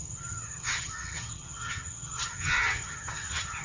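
Outdoor birds calling in short separate calls, one louder call about three quarters of the way through, over a steady high-pitched insect drone.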